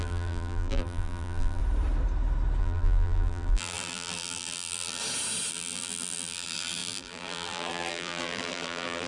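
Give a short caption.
Diesel engine of a loader running hard, its speed stepping up and down several times as the machine is driven.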